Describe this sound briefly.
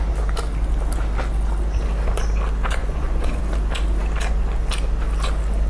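Close-miked chewing and mouth smacking of people eating fried rice and egg curry by hand: a dense stream of small wet clicks.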